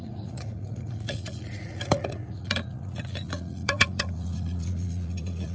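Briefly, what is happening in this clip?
Bow drill.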